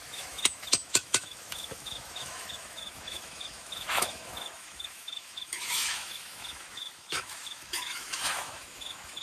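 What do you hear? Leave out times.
A cricket chirping in an even, steady pulse.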